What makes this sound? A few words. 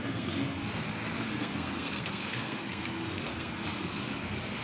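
background noise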